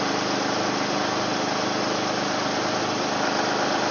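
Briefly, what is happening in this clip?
2006 Honda Ridgeline's 3.5 L V6 idling steadily just after starting, on a new serpentine belt and tensioner with no belt chirp: the bad tensioner pulley that caused the chirping has been cured.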